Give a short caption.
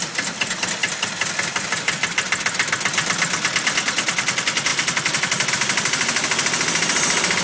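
Hatz E95 air-cooled diesel engine started with its electric starter.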